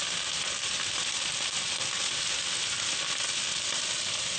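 Stir-fry pan sizzling steadily as chicken and freshly added vegetables cook over high heat, with scattered sharp pops and crackles.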